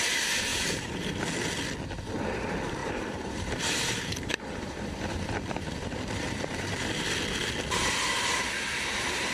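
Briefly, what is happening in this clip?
Freefall wind buffeting a skydiver's helmet-mounted camera microphone: a loud, steady rush of noise that swells and fades as the body shifts in the airstream.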